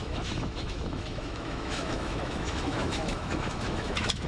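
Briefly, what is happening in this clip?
Steady wind buffeting the microphone over the running noise of a boat on the water, with scattered clicks and knocks of fishing gear and a landing net being handled on deck.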